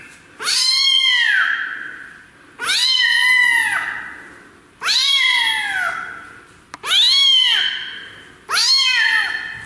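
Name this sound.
kitten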